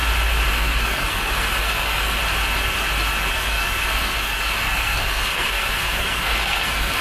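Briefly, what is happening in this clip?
Room tone from a recording microphone: a steady hiss and low hum with a faint high-pitched whine.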